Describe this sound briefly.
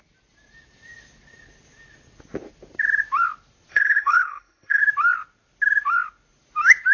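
White-rumped shama singing.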